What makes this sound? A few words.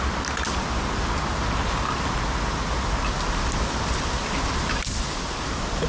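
buzzer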